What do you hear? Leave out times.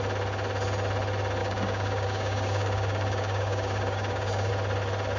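Film projector running: a steady mechanical rattle over a constant low hum.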